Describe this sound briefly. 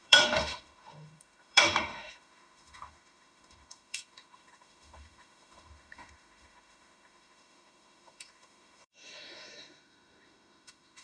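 Metal pan lid knocking and ringing as it is handled.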